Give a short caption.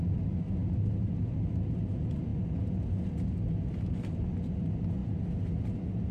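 Steady low rumble of an airliner's engines and rushing air heard inside the passenger cabin on final approach, with a faint steady hum above it.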